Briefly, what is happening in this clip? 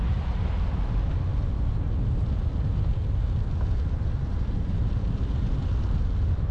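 Steady loud wind rumble on the microphone of a Stromer ST2 speed pedelec at riding speed.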